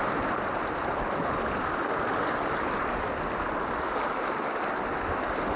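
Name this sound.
sea waves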